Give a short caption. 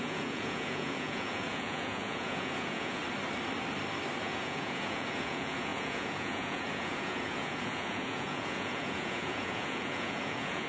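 Adult diaper making machine running on its production line: a loud, steady, even mechanical noise that does not change.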